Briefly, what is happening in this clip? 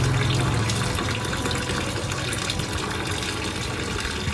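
Stream of water falling from a pipe outlet into a cement-brick fish pond, splashing steadily into the pond water.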